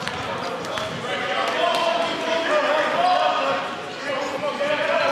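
A basketball being dribbled on a hardwood gym floor, heard under the voices of the crowd in the gym.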